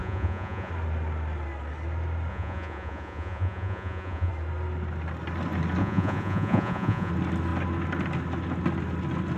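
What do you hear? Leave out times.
John Deere 6210R tractor's six-cylinder turbo diesel (PowerTech PVX, 6.8 litres) running steadily under load while pulling a five-furrow reversible plough through soil.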